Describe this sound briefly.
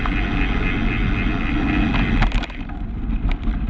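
Wind rumbling on the microphone of a camera carried on a moving bicycle, with tyre and road noise underneath.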